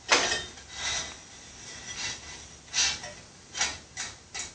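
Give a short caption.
Light metal clinks, knocks and scrapes as a steel control cable with loose ferrules is pulled up through a steel steering column tube on a hooked wire.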